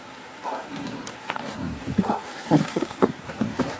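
A baby's short wordless vocal sounds, with a quick run of crisp crunching clicks of snow that grows denser and louder in the second half.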